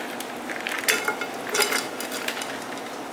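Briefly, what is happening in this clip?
Food cooking in oil in a nonstick skillet: a faint, steady sizzle with scattered clicks and taps of a utensil against the pan.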